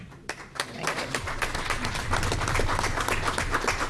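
A small group applauding: a few scattered claps at first, building within about a second into steady clapping.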